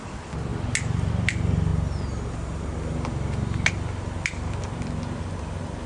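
Sharp finger snaps, two pairs about half a second apart, over a low rumble that starts about half a second in.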